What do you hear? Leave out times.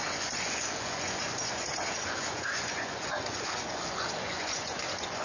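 A dog's paws and a stick she is pushing along with her nose crunching and rustling through dry fallen leaves, in irregular crackles.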